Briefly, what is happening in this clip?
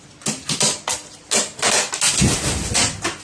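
A crow's beak tapping on a metal-topped table as it pecks up boiled beans: an irregular run of sharp taps.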